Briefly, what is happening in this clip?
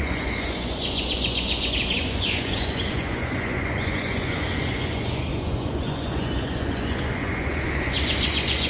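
Birds singing over a steady hiss of outdoor ambience: scattered high chirps.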